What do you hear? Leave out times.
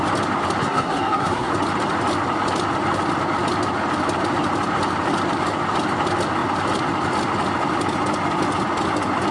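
Soviet T-34 tank's V-2 V12 diesel engine idling steadily and loudly.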